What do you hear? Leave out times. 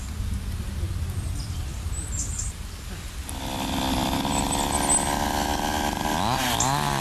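Small birds chirping outdoors, with scattered light knocks in the first part.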